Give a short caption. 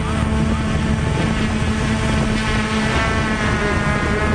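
WLtoys V303 quadcopter drone's motors and propellers whining loudly and steadily, heard close through its onboard camera. Several whining tones drift up and down a little as the rotors change speed.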